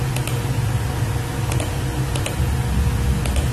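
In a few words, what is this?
computer mouse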